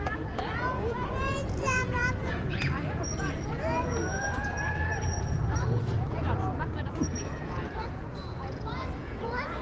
Hamburg, Deutschland - Children playing
Annenstraße & Paulinenplatz. Children playing in a park, with the parents.
Hamburg, Germany, 19 April 2019, 17:00